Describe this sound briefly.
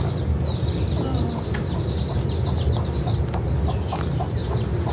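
Drumstick (moringa) leaves being stripped from their stems by hand: light rustling and small irregular snaps over a steady low rumble. Hens cluck nearby.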